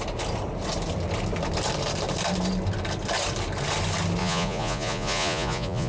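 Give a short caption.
Clear plastic packaging bag crinkling and rustling as it is handled and lifted off, with many small scattered clicks.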